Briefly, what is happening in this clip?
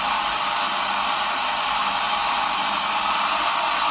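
Electric heat gun running with a steady blowing hiss.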